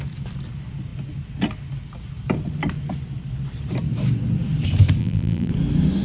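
A few sharp clicks and knocks of a hand tool and metal and plastic parts being worked at the steering column of a kids' ride-on quad bike, over a steady low hum. In the second half, denser handling knocks and rumble, with one louder knock.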